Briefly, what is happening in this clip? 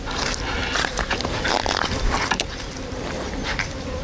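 Feeder rod and spinning reel being cast and worked: line running off the spool.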